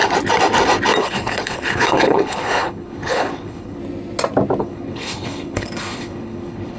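A knife sawing through a piece of smoked salo (cured pork fat) on a plate: quick back-and-forth rasping strokes for about three seconds, then a few lighter scrapes and taps.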